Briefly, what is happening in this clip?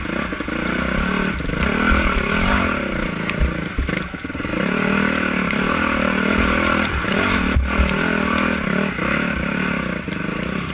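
Yamaha YZ250F dirt bike's four-stroke single-cylinder engine being ridden hard, revving up and down repeatedly as the throttle is worked, heard from a helmet-mounted camera. Scattered knocks and rattles from the bike over rough ground.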